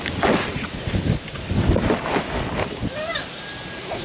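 Crisp rustling and a few crunches of an armful of freshly harvested kale leaves being handled and gathered, in irregular bursts, the loudest about half a second and two seconds in.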